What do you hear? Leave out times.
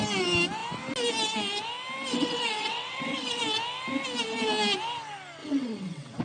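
Power tool motor running under load, its pitch repeatedly dipping as it bites into the wood and recovering.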